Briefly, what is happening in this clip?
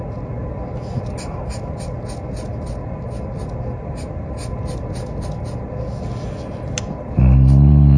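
Fine-point felt-tip marker scratching and tapping on paper in short strokes.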